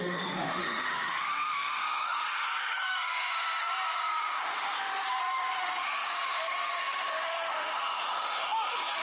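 Large crowd in an arena cheering, with many high voices shouting and screaming at once in a steady, loud din.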